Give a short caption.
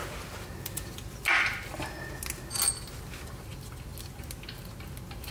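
Metal clinks and taps as loosened bolts and the steel engine mount bracket are handled and worked free by hand.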